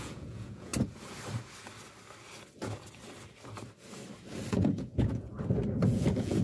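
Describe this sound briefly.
Low rumble of a slowly moving car heard from inside the cabin, with wind buffeting it. A couple of sharp knocks stand out.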